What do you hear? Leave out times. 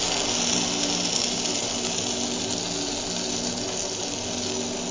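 Egg-and-milk-soaked bread slice sizzling in butter on a hot flat pan.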